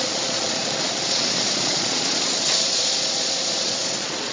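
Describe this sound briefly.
Tractor-driven rice thresher running steadily while straw is fed into it: a loud mechanical whir and hum over a hissing rush of threshed straw.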